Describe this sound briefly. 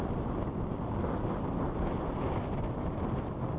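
Street traffic: cars and buses running and passing, a dense steady rush of road noise with a low engine hum.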